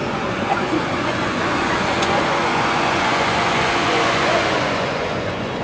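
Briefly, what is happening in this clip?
A road vehicle passing in city traffic.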